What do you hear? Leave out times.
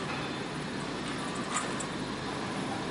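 Semi-automatic four-cavity PET bottle blow moulding machine running.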